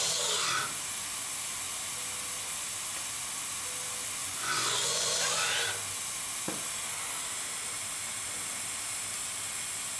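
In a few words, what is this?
die bonder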